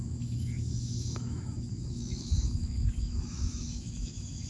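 Field insects chirring in a steady, high, even drone over a low rumble on the microphone, with a few soft low bumps a little past halfway.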